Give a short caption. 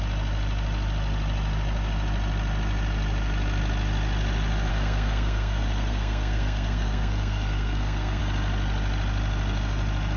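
Tractor diesel engine running steadily at an even speed, a deep, constant hum without changes.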